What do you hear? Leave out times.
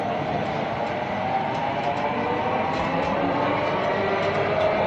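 Delhi Metro Magenta Line train.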